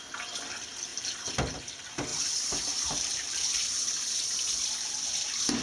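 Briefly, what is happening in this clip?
Water from a handheld shower sprayer running steadily over a wet cat's coat in a bathtub, rinsing out the final shampoo.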